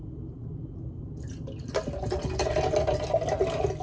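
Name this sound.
pouring water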